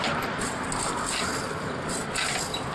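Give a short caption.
Broom and dustpan sweeping on a concrete driveway.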